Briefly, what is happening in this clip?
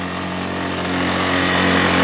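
ATV engine running under load at steady revs while pulling a weight-transfer sled through mud, growing steadily louder.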